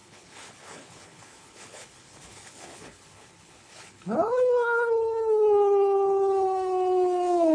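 Scottish Fold cat giving one long drawn-out yowl about halfway through: it rises quickly, slides slowly down in pitch, and drops a step lower just before it breaks off.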